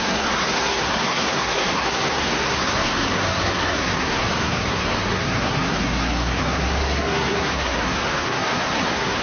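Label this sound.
stream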